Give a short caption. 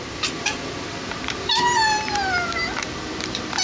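Cat chirping at a fly it is hunting: a couple of short chirps.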